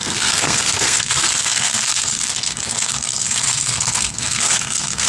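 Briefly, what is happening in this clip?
Clear plastic bags of plastic miniatures being handled and pulled from a cardboard box, crinkling irregularly.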